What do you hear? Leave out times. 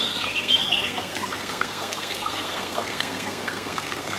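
Small forest brook trickling faintly over stones: a soft, steady water sound with light drips.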